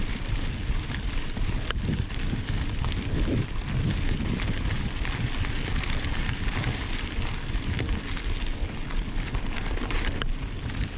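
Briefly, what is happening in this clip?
Mountain bike rolling on a gravel dirt road: a steady crackle and crunch from the tyres on the loose surface, with wind rumbling on the microphone.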